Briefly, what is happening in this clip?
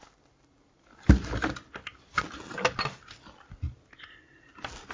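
Hands handling and turning over a small circuit board with its mains cable on a cutting mat: bursts of rustling, crackling and light knocks.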